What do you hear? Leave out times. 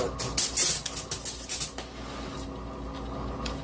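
Stick of butter in its paper wrapper being handled on a countertop.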